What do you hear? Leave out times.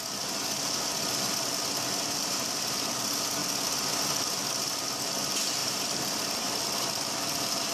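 Hydro-pneumatic double-spindle drilling unit running.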